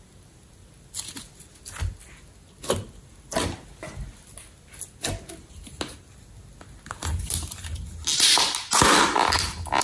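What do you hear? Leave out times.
Hands squeezing clear slime, giving scattered small sticky clicks and pops.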